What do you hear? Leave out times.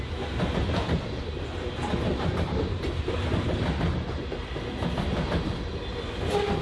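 Covered hopper cars of a BNSF grain train rolling past close by: a steady rumble of steel wheels on rail with a rhythmic clickety-clack.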